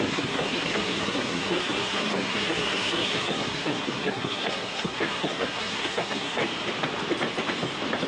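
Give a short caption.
Steam locomotive and its passenger train passing close by, a loud steady hiss of steam and exhaust.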